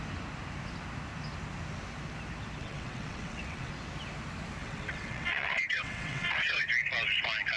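Steady low hum of fire-truck engines running at the scene. About five and a half seconds in, a two-way radio cuts in with a short tone, then a narrow, tinny voice transmission.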